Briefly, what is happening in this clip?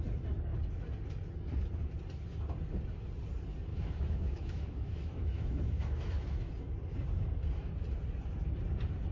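Train running, heard from inside the passenger carriage.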